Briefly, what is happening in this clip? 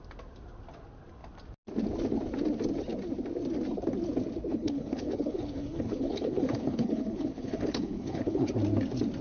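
Many pigeons cooing at once in a continuous, overlapping chorus, with scattered faint clicks.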